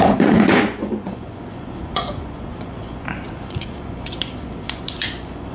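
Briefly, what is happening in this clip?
Metal clinks and clatter of a Leatherman Charge TTI multi-tool being handled and set down on a scale to be weighed.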